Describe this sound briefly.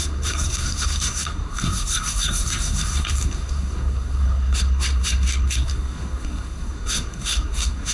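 Small steel rifle part being scrubbed by hand.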